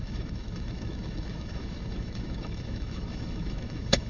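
Steady low rumble with a faint hiss: background noise inside a car's cabin, with no sudden sounds.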